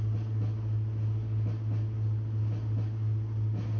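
Ship's engine droning: a loud, steady low hum with a slow, regular throb.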